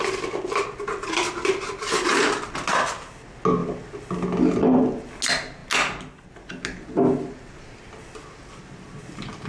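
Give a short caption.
Unboxing handling noise: a cardboard box being slid open and rustled, and a plastic filter water bottle handled, unscrewed and knocked on a wooden table.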